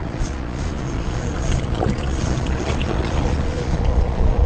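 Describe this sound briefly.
Wind rumbling on the camera's microphone, with jacket rustling and a few sharp clicks from handling.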